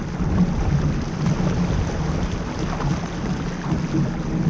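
Steady wind buffeting the microphone of a camera mounted on a small sailboat under sail, with water rushing along the hull.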